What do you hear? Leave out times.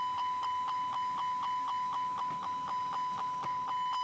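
A320 lavatory smoke detector alarm sounding during a smoke detector test.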